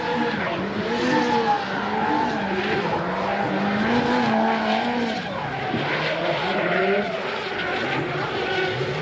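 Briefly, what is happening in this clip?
Drift car engine revving up and down again and again, with tyres squealing and hissing under it.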